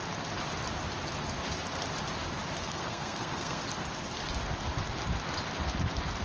Soundscapes > Nature
Heavy heavy rain 12/27/2022
Heavy heavy rain
downpour, field-recordings, heavy-rain, raindrop, water